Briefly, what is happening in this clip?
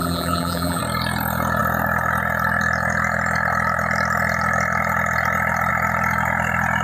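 Swaraj 855 tractor's three-cylinder diesel engine running steadily, driving a generator under test.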